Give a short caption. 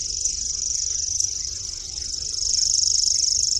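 Common grasshopper warbler reeling.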